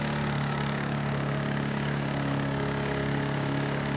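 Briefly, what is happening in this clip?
Off-road vehicle's engine running steadily while driving slowly along.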